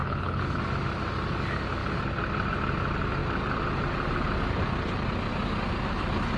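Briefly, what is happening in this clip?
Scania semi-truck's diesel engine running steadily as the tractor unit pulls its trailer slowly past.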